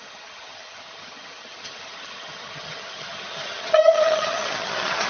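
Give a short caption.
Small yellow self-propelled rail maintenance vehicle approaching and passing on the track, its running noise growing steadily louder.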